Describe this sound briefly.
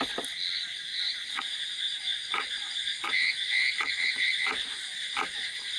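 A chorus of frogs calling steadily in dense, trilling bands.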